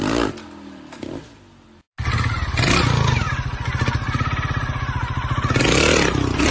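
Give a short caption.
Trials motorcycle engine revved in quick blips, pitch sweeping up and down, with knocks as the bike hops, fading away.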